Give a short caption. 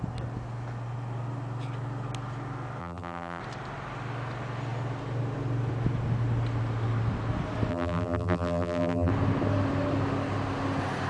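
A motor vehicle's engine running with a steady low hum that grows gradually louder, over faint traffic noise.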